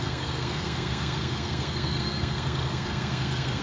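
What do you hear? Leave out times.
Steady low engine hum, like a vehicle idling.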